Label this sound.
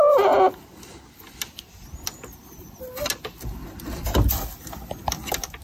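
chicken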